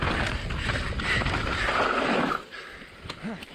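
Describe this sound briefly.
Specialized Enduro mountain bike descending a loamy dirt trail: tyres rolling and skidding over the ground, with a steady rush and constant clattering and knocks from the bike over bumps.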